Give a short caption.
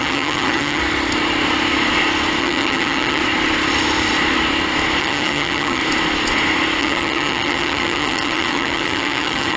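Honda ATC 250ES Big Red three-wheeler's single-cylinder engine running at a steady pitch while riding along.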